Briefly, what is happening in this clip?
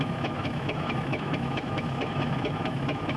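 Steam traction engine working its winch to haul a felled tree trunk on steel wire rope: a steady mechanical clatter with rapid, even beats.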